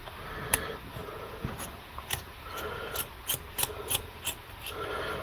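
Small hand screwdriver with a Torx T8 bit turning a knife's pivot screw: faint, irregular metal clicks, about a dozen, over light scraping as the bit works the screw loose.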